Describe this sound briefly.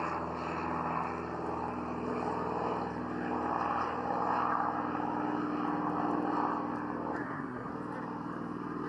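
Piper PA-46 Malibu single-engine propeller plane running at takeoff power as it accelerates down the runway.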